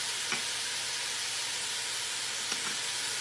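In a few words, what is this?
frying food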